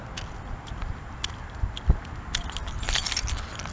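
Footsteps on a paved path with carried keys jingling, loudest about three seconds in, over the low rumble of wind on the camera mic.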